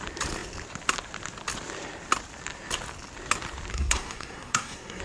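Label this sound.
footsteps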